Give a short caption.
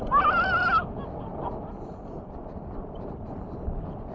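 Tyres of an unpowered downhill scooter rolling fast over a gravel track, a steady rumble.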